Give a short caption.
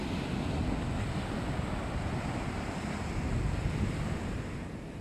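Ocean surf washing up onto a sandy beach.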